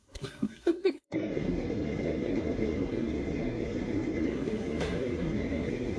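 A kitten giving three or four short, loud meows, followed by a loud steady rumbling noise.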